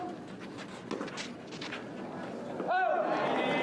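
A tennis ball struck hard by a racket about a second in. About three seconds in the crowd breaks into loud cheering and shouting as the point is won.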